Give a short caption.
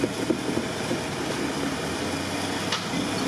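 Engine of a modified UAZ off-roader on giant mud tyres, working through a deep mud rut.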